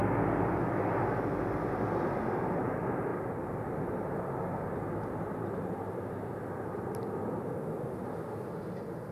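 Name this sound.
turboprop aircraft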